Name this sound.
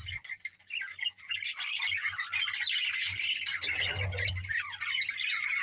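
budgerigar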